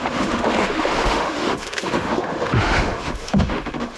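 Canoe paddle strokes: the blade swirling and splashing through the water, with a sharp knock about three and a half seconds in.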